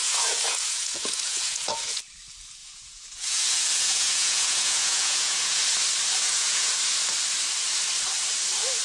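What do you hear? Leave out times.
Chicken curry frying in hot oil in a pan, sizzling loudly while being stirred.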